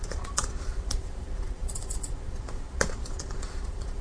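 Computer keyboard keys clicking as keyboard shortcuts are pressed: separate, irregular clicks, a few each second, with a few louder strokes among them.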